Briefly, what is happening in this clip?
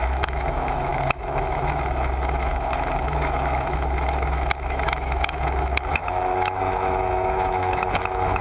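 Sea-Doo personal watercraft engine running with water rushing past the hull.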